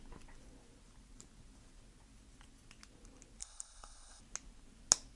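Small metal clicks and scrapes of a C-clip remover working at a stiff retaining C-clip on a brass padlock cylinder, with a sharp click just after the start and a louder one near the end.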